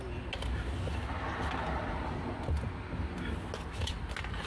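Handling noises from fitting an LED strip and its wire into car trunk trim: a stretch of rustling about one and a half seconds in and several light clicks and taps, over a low rumble.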